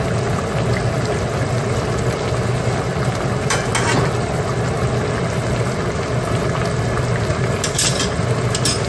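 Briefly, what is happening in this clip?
Broth simmering and bubbling in a wok over a steady low hum.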